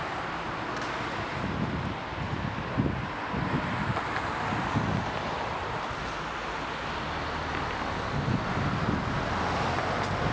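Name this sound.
traffic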